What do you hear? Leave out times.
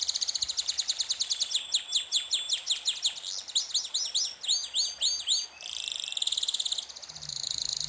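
Songbird singing continuously in long, fast trills of repeated high, down-slurred notes.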